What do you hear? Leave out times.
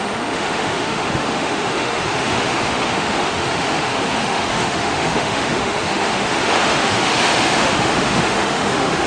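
Small waves washing in over sand and rocks in the shallows.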